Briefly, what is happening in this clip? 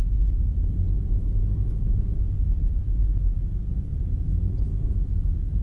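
Steady low rumble of road and wind noise inside a moving car's cabin.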